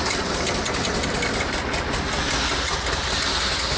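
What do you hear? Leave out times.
Lawrence Edwards cement mixer's small engine running steadily with a regular chugging beat, the drum turning.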